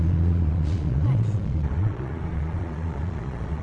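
Street ambience recorded on location: a steady low traffic rumble with voices in the background.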